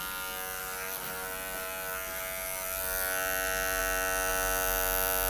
Rasimpaşa, Recaizade Sk., Kadıköy/İstanbul, Turkey - hairdressing
hairdressing.
2 x dpa 6060.